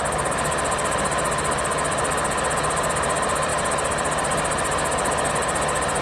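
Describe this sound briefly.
Claas Lexion 600 combine harvester running steadily while harvesting canola: a continuous machine drone with a steady hum over an even hiss.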